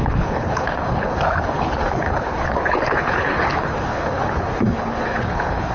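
Handling noises from fishing from a plastic kayak: small clicks and rattles of the rod and spinning reel and light knocks on the hull, with one sharp knock about four and a half seconds in.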